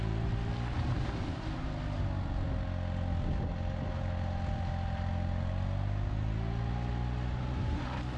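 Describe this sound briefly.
Green Climber LV600 remote-controlled slope mower's Kohler engine running hard while its flail mulching head shreds brush and small trees.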